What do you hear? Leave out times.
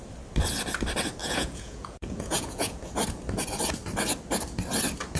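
Drawing strokes scratching on paper.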